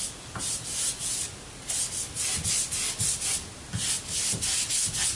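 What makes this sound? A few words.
paintbrush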